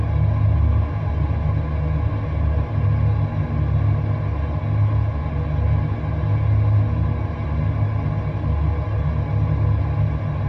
Kavarskas, Lithuania, dam bridge drone
contact microphones on a dam bridge